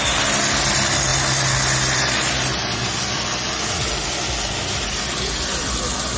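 Small air-cooled motorcycle engine running steadily at idle on petrol vapour fed through its carburettor, with a steady low hum and a lot of hiss. It eases off a little about two and a half seconds in.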